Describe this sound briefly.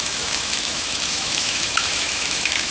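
Halved boiled eggs frying in oil on a flat tawa.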